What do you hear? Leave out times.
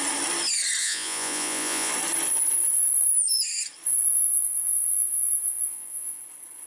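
Serdi 100 valve-guide machine drilling out an intake valve guide bore in a Mopar 318 cylinder head to take a new guide.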